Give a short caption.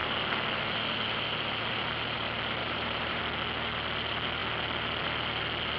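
Small high-wing airplane's engine and propeller in cruise flight, a steady drone heard from inside the cabin.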